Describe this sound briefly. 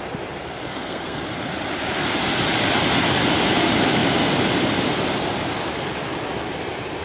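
Waves breaking on a pebble beach and washing back over the stones.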